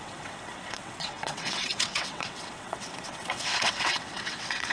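Paper instruction leaflet being unfolded and handled: crisp rustling and crinkling in irregular clusters, starting about a second in.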